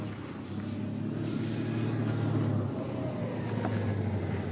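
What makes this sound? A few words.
car engine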